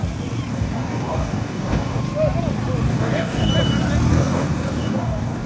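Several voices talking and calling out at once over steady road-traffic noise, with vehicle engines running close by.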